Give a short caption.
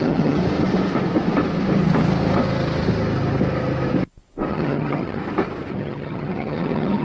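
Train running along the track, with a steady rumble and sharp clicks of the wheels over the rails.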